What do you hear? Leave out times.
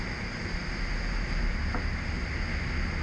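Steady cabin noise inside a Toronto TTC streetcar standing at a stop: a low rumble and hum from the car's equipment, with faint steady high whines, slowly getting quieter.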